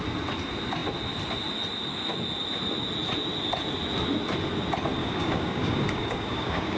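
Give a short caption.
ScotRail Class 380 electric multiple unit running slowly past, its wheels rumbling on the rails.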